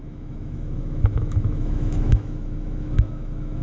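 A few short, sharp plastic clicks, two louder ones near the middle, as the ink-tube clamps and connectors on a printer's ink damper lines are handled and snapped. A steady low hum runs underneath.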